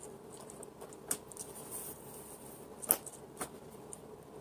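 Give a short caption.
Light clicks and taps of clear plastic hamster-cage panels being handled and slotted together, coming irregularly.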